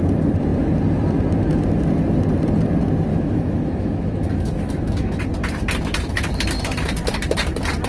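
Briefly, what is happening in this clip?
Cabin noise of an Airbus A319 rolling out on the runway after landing.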